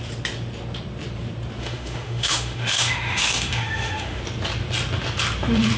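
Crispy skin of a whole roasted pig (lechon) crunching as it is bitten, chewed and broken apart, a series of sharp crunches with the loudest cluster about halfway through.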